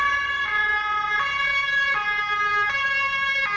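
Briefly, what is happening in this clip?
German two-tone emergency-vehicle sirens (Martinshorn) on ambulances, switching back and forth between a high and a low note. Vehicle and tyre noise comes first.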